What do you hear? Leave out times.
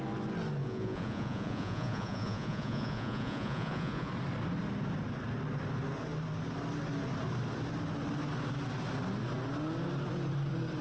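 Engines of several old banger race cars running and revving together, their pitches rising and falling as they accelerate, lift off and pass.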